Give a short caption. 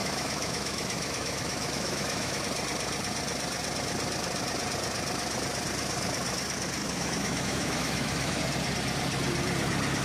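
Tractor-driven flywheel chaff cutter running steadily: the tractor engine's drone mixed with the cutter's flywheel and blades chopping straw as it is fed in.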